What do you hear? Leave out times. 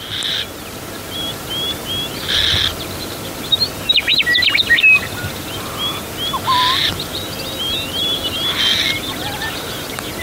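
Wild birds calling in open grassland: many short chirps and whistled calls, with two bursts of rapid trilling and a few lower calls now and then, over a faint steady background.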